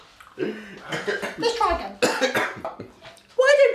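People talking with their mouths full, muffled and broken up, with a cough a little over two seconds in.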